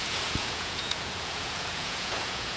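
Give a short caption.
Steady rain falling, an even hiss with scattered drips.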